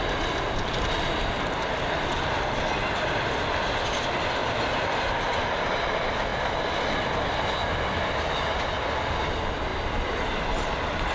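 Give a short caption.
Intermodal container freight train's wagons rolling along the track, wheels on rail making a steady, unbroken running noise.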